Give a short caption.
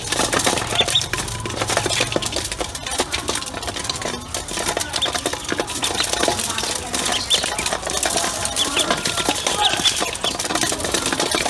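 A brood of domestic ducklings peeping in short high calls, with many small taps and scratches of bills and feet on the metal basin as they feed and scramble.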